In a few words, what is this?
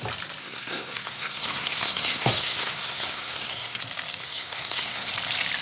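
frying food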